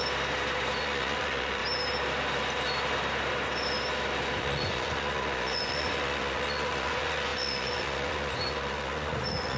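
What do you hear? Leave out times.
Tractor working a field, a steady engine drone with a constant hum.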